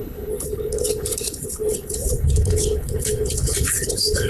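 Cheese being grated on a metal box grater: faint, quick rasping strokes, about two to three a second.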